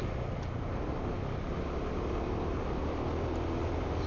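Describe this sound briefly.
Steady running noise of a moving road vehicle, with wind buffeting the microphone.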